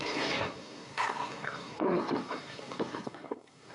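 Drink sipped through a straw, then a glass of water set down on a table with one sharp knock about two seconds in, followed by a few light clicks.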